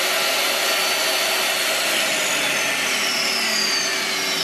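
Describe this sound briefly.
DeWalt 745 table saw cutting MDF, with shop-vacuum dust collection running, a loud steady noise.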